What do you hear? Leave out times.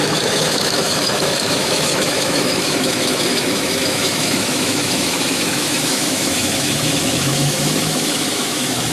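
Highland Park A50 lapidary cabbing machine running steadily: its electric motor drives the grinding wheels through a belt, with a low hum under a steady hiss, and water spraying on the wheels.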